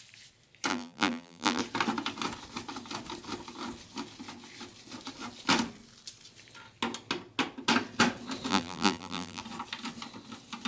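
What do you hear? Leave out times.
Phillips screwdriver backing out motherboard mounting screws in a steel PC case: rapid small clicks and rattles of the bit and screws, in several bursts with short pauses between.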